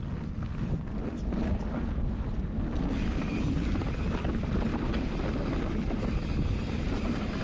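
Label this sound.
wind noise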